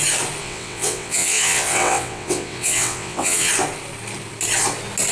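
A spatula scraping and knocking around a kadai as a thick mung dal tarka is stirred, in quick repeated strokes about every half second to a second. The dal is being cooked down to thicken it.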